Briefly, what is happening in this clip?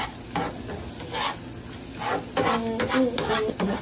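Diced onion and green pepper sizzling on a stovetop griddle pan while a spoon-spatula scrapes and stirs them in repeated short strokes.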